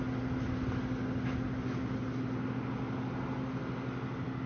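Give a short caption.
A heavy engine running steadily at one constant speed, a continuous low hum with no change in pitch.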